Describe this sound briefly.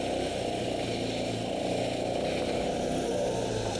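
Engine of a small towing vehicle running under load, its pitch rising and falling with the throttle.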